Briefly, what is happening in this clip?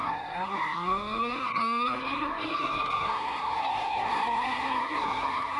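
BMW E36 318 Compact with a swapped-in 2.8-litre straight-six, drifting: the engine revs climb and drop again and again while the rear tyres squeal in a steady high tone.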